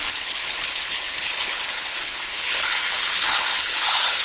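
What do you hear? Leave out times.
Turkey pieces sizzling steadily in hot olive oil in a stainless steel saucepan as they are browned, with a few sharp clicks of a metal fork against the pan as the pieces are turned.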